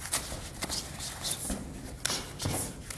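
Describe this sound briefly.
Bare feet shuffling on a gym mat and cotton karate gi rustling and snapping during close-range full-contact sparring, with irregular short, sharp hits as punches land.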